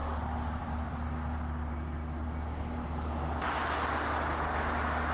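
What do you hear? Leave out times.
Street traffic.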